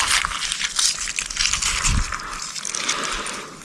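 Handling sounds of a small crucian carp being unhooked by hand over pebbles: rustling and small clicks, loudest at the start and fading, with a soft thump about two seconds in.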